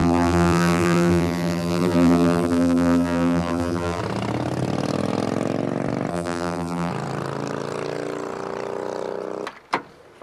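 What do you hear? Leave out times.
A motor vehicle engine driving along, its pitch rising and falling.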